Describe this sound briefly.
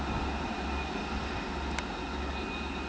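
SNCF X 72500 diesel railcar running away along the line, a steady low engine rumble slowly fading.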